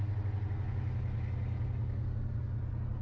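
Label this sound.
car engine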